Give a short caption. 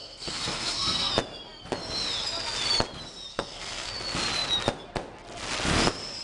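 Fireworks going off: a string of sharp firecracker bangs mixed with several overlapping whistling fireworks, each whistle sliding downward in pitch.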